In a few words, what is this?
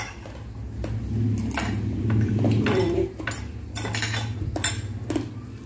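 cutlery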